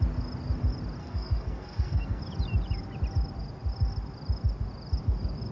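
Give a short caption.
Wind buffeting the microphone in irregular low gusts over a steady, high, slightly pulsing insect trill.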